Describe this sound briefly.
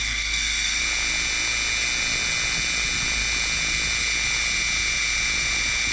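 R/C helicopter's motor and rotor drive running steadily with a high whine, picked up by the camera mounted on the helicopter.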